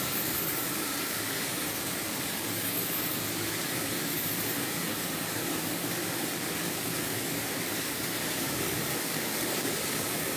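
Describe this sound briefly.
Several Märklin H0 model trains running at once on a layout: a steady whirr of their small electric motors and wheels on the track.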